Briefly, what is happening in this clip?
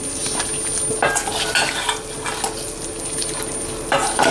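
Pot of soup boiling with a steady bubbling hiss.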